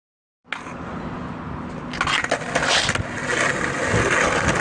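Silence at first, then a skateboard rolling on pavement with a quick run of sharp clacks from the board about two to three seconds in.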